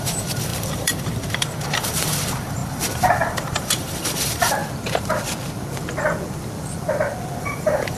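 Short animal calls, repeated every second or so from about three seconds in, with a sharp click about half a second in.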